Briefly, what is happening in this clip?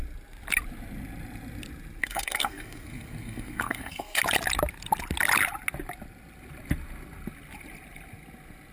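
Sea water sloshing and gurgling around a camera dipped at and just under the surface, muffled underwater.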